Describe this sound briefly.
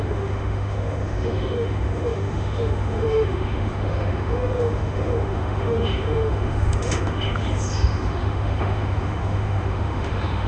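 Birds calling.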